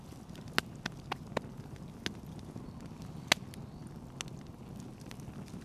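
Open wood campfire crackling: sharp, irregular pops and snaps over a steady low rush of the burning fire, the loudest pop about halfway through.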